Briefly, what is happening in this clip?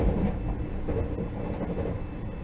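A JR 681 / Hokuetsu Express 683-8000 series limited-express electric train running, heard from inside the passenger car. A steady rumble of the wheels on the rails runs throughout, with frequent irregular knocks.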